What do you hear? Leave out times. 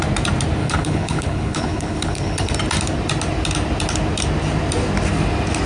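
Fingertips and nails pressing and smoothing textured grip tape onto the plastic shell of a Razer Viper Mini gaming mouse: irregular small clicks and crackles.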